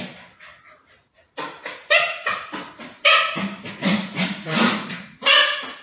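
A 65-day-old Labrador puppy yipping and barking in a run of short, high calls, with a pause of about a second near the start.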